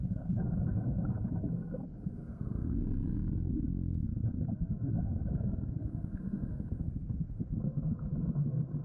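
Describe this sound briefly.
Scuba regulator breathing heard underwater.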